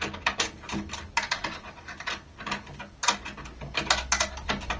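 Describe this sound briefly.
Irregular metallic clicks and taps of a 17 mm spanner being fitted onto and turned on the bolts of an exercise bike's front stabiliser, as the bolts are tightened.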